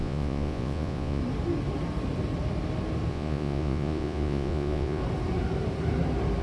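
Hankyu electric train heard from inside the car while under way: a steady rumble of wheels and running gear, with a motor whine that rises slowly in pitch as the train picks up speed.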